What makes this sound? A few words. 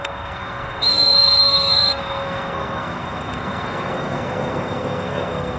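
whistle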